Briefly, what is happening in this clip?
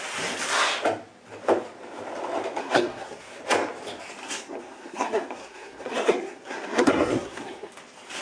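Cardboard packaging being handled: a long box's flaps and inserts scraping and rubbing, with irregular rustles and light knocks.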